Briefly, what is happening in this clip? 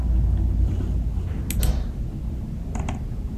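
Sparse, quiet computer mouse clicks, single and in quick pairs, over a low steady hum.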